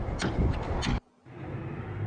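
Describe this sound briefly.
Metal scrap clanking and rattling as it is moved around in a dumpster, a run of sharp knocks.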